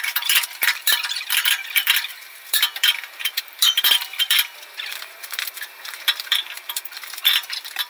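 Adjustable steel wrench clinking and clicking against a brass pressure relief valve as it is tightened into a refrigerant receiver's port: irregular light metallic clinks, thinning out for a couple of seconds past the middle.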